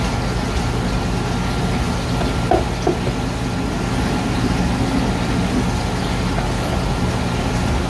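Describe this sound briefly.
Steady low machine hum of shop equipment.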